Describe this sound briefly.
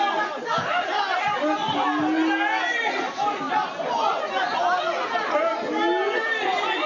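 Many voices talking over one another at once, loud and continuous, like a group of actors all speaking together.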